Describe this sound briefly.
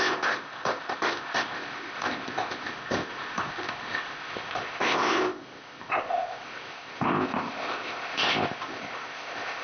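A manual stabilized-earth block press being loaded: soil tipped from metal buckets into the steel mould hopper and tamped down with wooden sticks, giving irregular metal clanks, knocks and scrapes.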